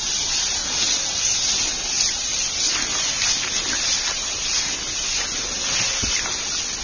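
Steady high-pitched hiss of outdoor riverside ambience, with a few faint clicks and taps.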